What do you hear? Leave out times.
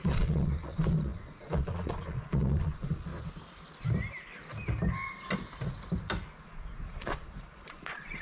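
Irregular low thumps and knocks of a canoe hull being shifted and slid off a car's roof rack, mixed with footsteps.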